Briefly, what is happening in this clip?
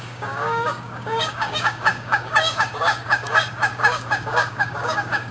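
Canada geese honking.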